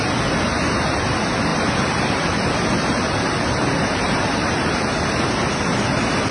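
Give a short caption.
Waterfall rushing and splashing into a pool.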